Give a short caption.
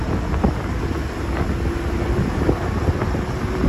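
Moving bus heard from inside, its engine and road noise running as a steady low rumble with a held drone and scattered rattles, with wind buffeting the microphone at the open window.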